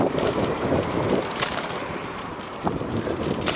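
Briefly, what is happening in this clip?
A bicycle rolling along a paved road, with road and wind noise and a steady stream of rattles and knocks from the bike and its camera mount over the surface. Cars go by alongside.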